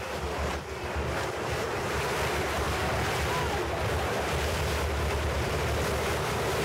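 A motorboat under way: a loud, steady rush of water and spray along the bow over a low motor drone, with wind buffeting the microphone.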